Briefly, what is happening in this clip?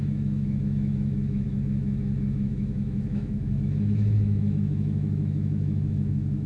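Pickup truck engine idling steadily just after being started.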